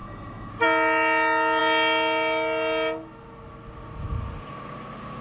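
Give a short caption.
WDG-4 (EMD GT46MAC) diesel-electric freight locomotive approaching under power, its engine rumble growing steadily louder.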